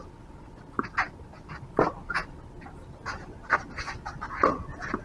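Sounds of tennis play: a scatter of short, sharp knocks and scuffs from ball bounces, racket strikes and shoes on the court. The loudest knocks come about two seconds in and just before the end.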